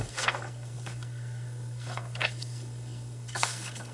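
A few brief rustles and knocks of food packaging being handled while reaching into a box, over a steady low hum.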